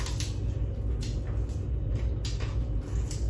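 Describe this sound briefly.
Eating sounds from fried tilapia and rice eaten by hand: a scatter of small clicks, crackles and mouth noises from picking at and chewing the fish, over a steady low hum.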